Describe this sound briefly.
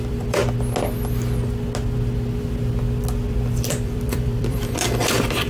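Cardboard reel box being handled and opened by hand: scattered clicks, taps and knocks of the box and its packing.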